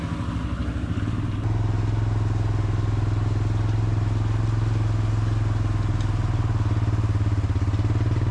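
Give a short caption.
A John Deere tractor's diesel engine running steadily under load while pulling a rotary hay tedder.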